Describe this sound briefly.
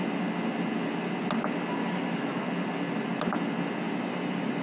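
Computer mouse button clicks.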